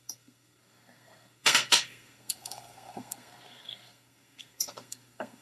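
A few sharp, scattered computer mouse clicks, with a loud pair about one and a half seconds in, against a quiet room.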